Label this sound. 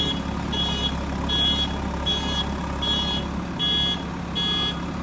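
backhoe loader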